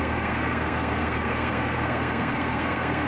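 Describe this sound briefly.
Heavy diesel engine idling steadily, a constant low drone that stays at one speed throughout.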